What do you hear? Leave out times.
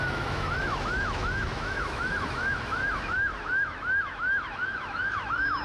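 Emergency vehicle sirens on a fast yelp.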